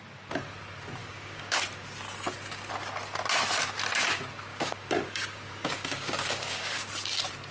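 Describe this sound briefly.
Hands unpacking a cardboard box and assembling a small white particleboard shelf with a hand screwdriver: scattered clicks, taps and knocks of cardboard, panels and tool. A steady low hum runs underneath.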